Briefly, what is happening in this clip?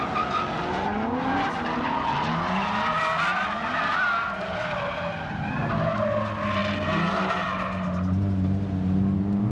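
Drift car engine revving up and down over and over.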